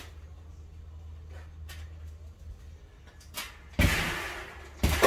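A steel security screen door being set up and shifted in its doorway on spacers for a test fit: a few faint knocks, then two loud, noisy scrapes of about a second each, about four and five seconds in.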